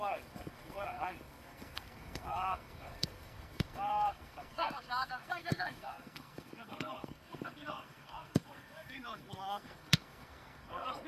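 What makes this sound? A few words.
football match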